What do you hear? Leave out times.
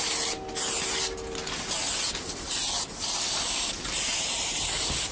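Aerosol spray-paint can hissing as it sprays, in short bursts broken by quick pauses.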